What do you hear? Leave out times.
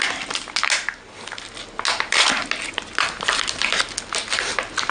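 Plastic treat wrapper crinkling and rustling in bursts as hands handle and pull it open.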